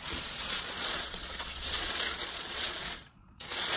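Dry autumn leaves rustling and crackling as hands scoop and press them into a pile. There is a short break a little over three seconds in, then another burst of rustling.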